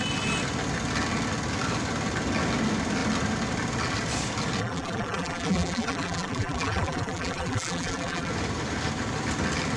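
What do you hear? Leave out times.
An engine running steadily, with a few short ticks over it.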